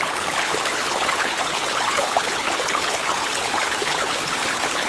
SBG, Gorg Negre - Torrent del Infern
Descenso del torrente en su llegada al Gorg Negre.
Sobremunt, Spain, 20 July